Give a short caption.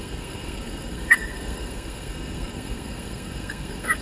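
Turkey calling.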